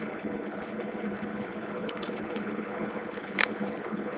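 A hand tool being worked on a copper fuel line: faint scraping and ticking, with two sharp clicks about a second apart near the end, over a low steady hum.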